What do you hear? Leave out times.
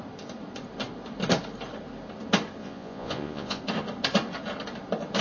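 Sharp metallic clicks and knocks from a small steel DVR safe box as its front panel is pushed shut and locked with a key, about four louder knocks spread out among lighter clicks.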